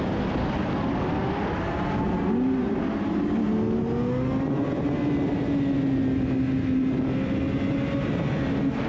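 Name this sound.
motorcycle engine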